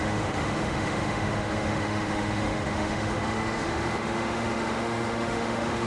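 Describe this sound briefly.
Gyrocopter's engine and pusher propeller running hard while rolling fast along a runway, heard from a camera on the landing-gear leg with a heavy rush of wind noise.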